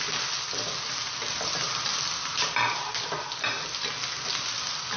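Onion, garlic, ginger and chili sizzling steadily in hot oil in a wok as a spatula stirs them, with a few sharp knocks of the spatula against the pan about three seconds in.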